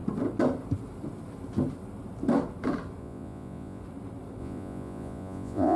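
Cat door flap knocking about five times over three seconds as a cat pushes through and the flap swings to and settles. Near the end a cat begins a meow.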